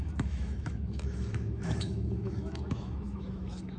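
A basketball bouncing a few times on an outdoor court, heard as scattered short knocks over a steady low rumble.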